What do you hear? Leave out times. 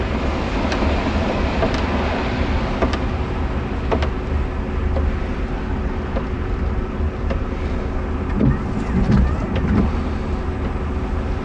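Inside a car standing still in the rain: a steady low rumble with scattered light ticks of raindrops.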